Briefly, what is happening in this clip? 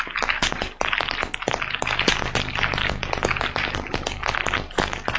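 Aperschnalzen: a team of whip crackers swinging long whips in turn, making a long series of sharp cracks.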